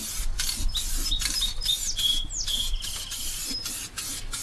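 Aerosol can of Rust-Oleum satin black paint spraying in short hissing bursts, about three a second.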